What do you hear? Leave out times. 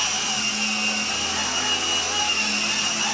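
Small electric RC helicopter with a fixed-pitch Lama V4 main rotor and a tail rotor, running steadily in flight: a high motor whine that wavers slightly in pitch over the hum and whoosh of the spinning rotors.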